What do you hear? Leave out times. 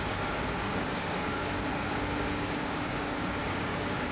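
Textile waste opening machine running, its chain-driven rollers and beaters turning waste into loose cotton: a steady, loud mechanical rush with a few faint steady tones, unchanging throughout.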